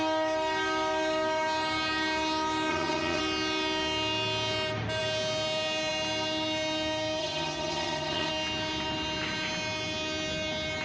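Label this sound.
train horn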